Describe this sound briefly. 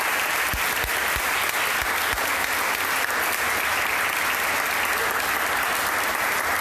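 Audience applauding, a steady sustained round of clapping.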